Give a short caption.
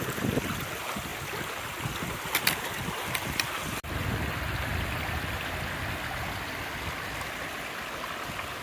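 Shallow water running over rocks across a trail, a steady rush, with a few sharp clicks scattered through it.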